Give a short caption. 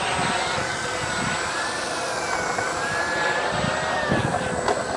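Whine of a jet aircraft's engine flying overhead.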